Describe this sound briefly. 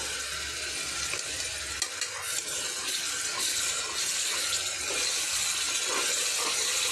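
Masala paste of tomato, cashew and almond sizzling in hot oil in a pressure cooker, with a spoon stirring and scraping it against the pot.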